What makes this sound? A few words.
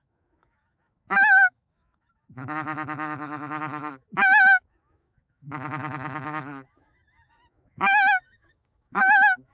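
goose call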